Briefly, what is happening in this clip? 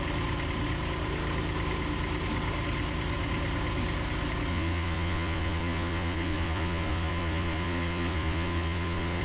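Engine of a small trailer-mounted borehole drilling rig running steadily at an even speed.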